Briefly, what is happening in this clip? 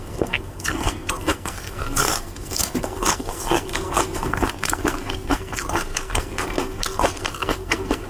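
Crisp crunching and chewing of raw coriander and other fresh greens, a fast, uneven stream of crackling bites picked up close by a lapel microphone.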